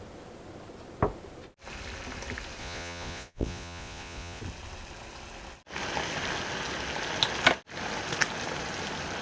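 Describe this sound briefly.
Pot of water at a boil, bubbling with a steady hiss, with scattered clicks and plops as potato gnocchi are dropped in. Before that, a few quiet taps of a fork on a wooden cutting board while the gnocchi are shaped.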